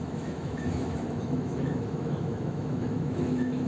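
Inside a moving city bus: a steady rumble of engine and road noise. A droning hum comes up strongly about three seconds in.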